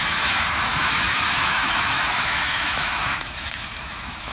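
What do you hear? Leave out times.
A burning barn crackling with scattered sharp pops.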